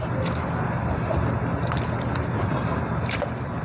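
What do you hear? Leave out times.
Pieces of duck meat dropped by hand into a large steel stockpot of hot water, with soft splashes and a few knocks.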